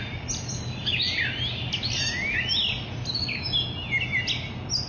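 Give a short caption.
Dawn chorus: many songbirds singing at once, a dense, unbroken tangle of overlapping chirps and quick rising whistled sweeps.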